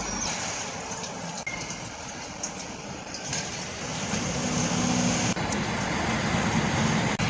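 Steady outdoor background noise with a low hum that grows louder about halfway through, broken by a few brief dropouts.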